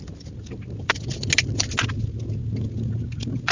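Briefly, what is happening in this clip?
Small metal clicks and jangles of split rings and single inline hooks being worked onto a resin lure with split-ring pliers, irregular and spread through the whole stretch.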